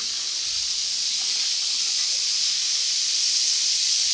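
Several rattlesnakes rattling at once, a steady high, dry buzz that keeps on without a break: the defensive warning of agitated snakes that have just been handled and dropped into a bucket.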